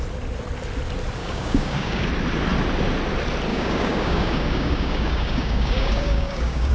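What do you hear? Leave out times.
Small sea waves washing and lapping around rocks at the water's edge.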